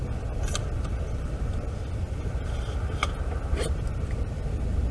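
Steady low outdoor rumble, with three brief sharp ticks about a second in, a little after three seconds and near four seconds.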